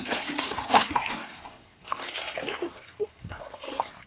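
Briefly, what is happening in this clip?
A hand stirring and splashing muddy water in a plastic-lined azolla tank, mixing in the cow-dung slurry.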